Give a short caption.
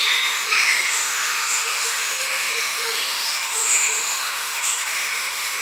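Outdoor garden ambience: birds chirping and whistling in short, scattered calls over a faint, steady hum of insects.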